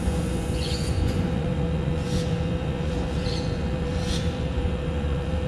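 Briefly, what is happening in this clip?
BYD electric garbage truck humming steadily while standing, a pitched hum over a low rumble. A few short, high chirps come and go over it.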